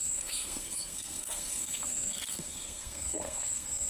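A man eating chow mein noodles up close: slurping strands into his mouth and chewing, with wet mouth clicks and smacks, and a short louder slurp about three and a half seconds in.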